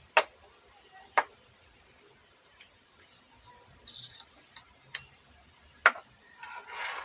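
Light handling noise from a twisted pair of wires being worked by hand: a few sharp, well-spaced clicks and a brief scraping rustle near the end.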